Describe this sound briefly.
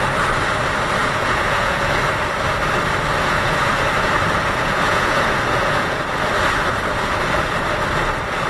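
Steady rush of wind and road noise on the microphone of a Honda CBR125R motorcycle riding at speed, with the bike's single-cylinder engine running underneath.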